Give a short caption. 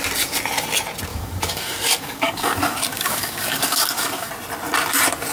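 Snap-off utility knife slicing thin printed card along a metal ruler on a cutting mat, in short scratchy strokes with small clicks from the ruler and card being handled.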